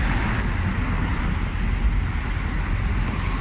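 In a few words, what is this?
traffic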